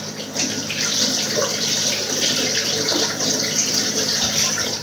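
Kitchen faucet running steadily into the sink, a continuous hiss of water that is shut off about five seconds in.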